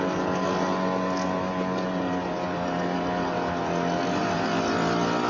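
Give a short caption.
Radio-controlled model airplane engine running in flight, its pitch sliding down and back up as the plane passes and turns.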